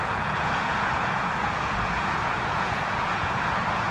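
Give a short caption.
Steady hum of highway traffic, an even rush of passing cars and trucks with no single vehicle standing out.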